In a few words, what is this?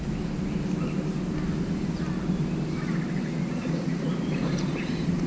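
birds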